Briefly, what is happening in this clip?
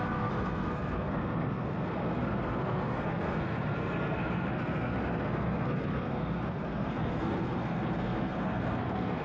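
Steel roller coaster train running along its track, a steady loud rumble echoing through a large enclosed hall.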